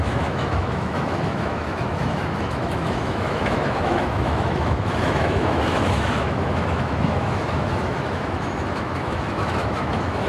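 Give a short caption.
Freight cars rolling past on steel wheels: a steady rumble of wheels on rail, broken by scattered clacks as the wheels cross rail joints.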